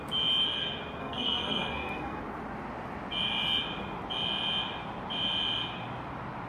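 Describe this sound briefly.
Building fire alarm sounding the temporal-three evacuation pattern.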